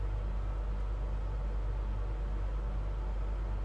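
Truma Aventa rooftop caravan air conditioner running in cooling mode off the inverter: a steady low hum under an even rush of fan air, with no change throughout.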